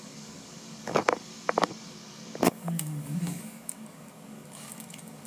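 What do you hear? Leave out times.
Elevator car running with a steady low hum.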